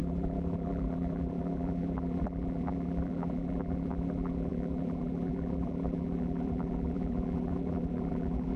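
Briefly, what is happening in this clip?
2021 Honda Africa Twin 1100 DCT's 1084 cc parallel-twin engine running steadily at highway speed over a low rumble.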